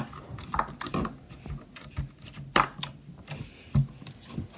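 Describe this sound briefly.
Green slime being pressed, poked and peeled off a wooden surface by hand, making irregular sticky clicks and small pops.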